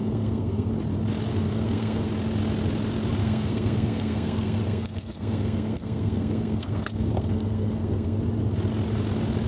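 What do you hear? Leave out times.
A steady low machine hum, with a few light metallic clicks from engine parts being handled.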